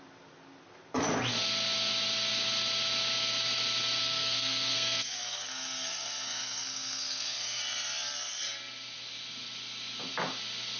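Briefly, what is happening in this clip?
General 350 table saw running and crosscutting a thick pecan blank.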